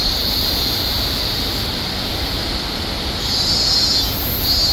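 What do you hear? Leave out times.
Chorus of insects shrilling.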